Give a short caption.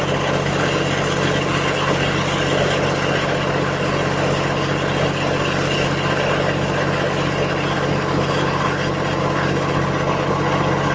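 An engine idling steadily, a constant even hum with no change in speed.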